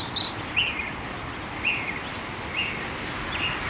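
Short, high bird chirps, about one a second, over steady outdoor background noise.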